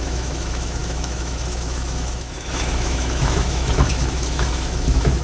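Thick chickpea gravy (chole) simmering in a wide pan on low heat, a steady soft bubbling. About two and a half seconds in, a wooden spatula starts stirring through the gravy, a little louder and more uneven.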